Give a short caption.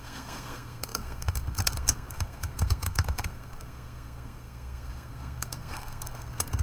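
Typing on a computer keyboard: several runs of quick key clicks.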